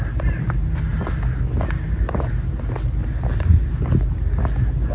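Footsteps on stone paving at a steady walking pace, about two steps a second, over a low outdoor background rumble.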